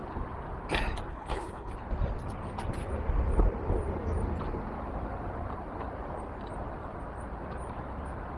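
A few sharp clicks and knocks of a metal and plastic top-box mounting plate being handled, over a low rumble that swells near the middle.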